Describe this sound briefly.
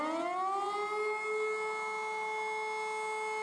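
Rooftop electromechanical siren with a mushroom-shaped cap, sounding a test.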